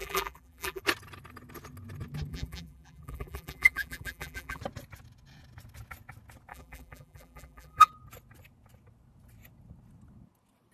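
Metallic clicking and rattling from a floor jack being pumped up under the rear suspension, with a quick run of ticks a few seconds in and a single sharp clink later on.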